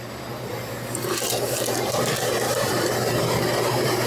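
Crinkling of a plastic zip bag and a plastic measuring cup scooping shredded mozzarella and tipping it onto chicken patties, with scattered sharp crackles building from about a second in, over a steady low hum of kitchen equipment.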